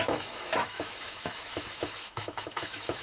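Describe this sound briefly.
Wire whisk stirring eggs into powdered sugar in a stainless steel bowl, its wires clicking against the metal.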